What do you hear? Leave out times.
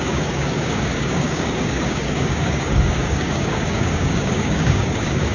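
Heavy rain pouring steadily, a constant hiss of rain on the ground and surfaces.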